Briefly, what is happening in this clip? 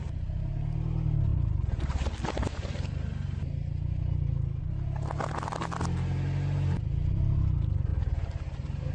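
Car tyre rolling slowly over and crushing a series of objects, among them an aluminium soda can, a donut and a stack of rice cakes. A steady low rumble from the car and tyre runs throughout, broken by several short crunches and bursts as the objects give way.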